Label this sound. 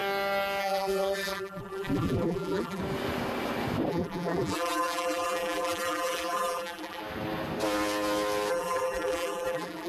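ship horn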